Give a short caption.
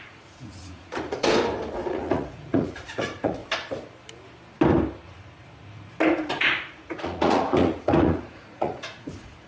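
Pool balls being played.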